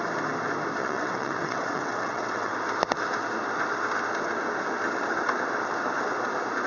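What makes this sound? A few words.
rain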